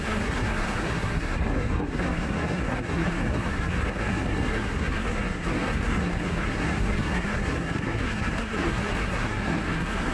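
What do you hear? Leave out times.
Motorcycle engine running steadily at cruising speed.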